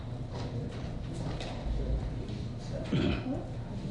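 A single short cough about three seconds in, over quiet room noise with faint scattered clicks.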